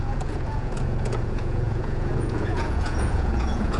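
Honda Click scooter's single-cylinder engine idling steadily while warming up, with a few light clicks over it.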